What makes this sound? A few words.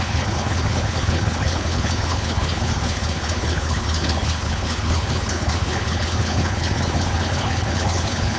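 engine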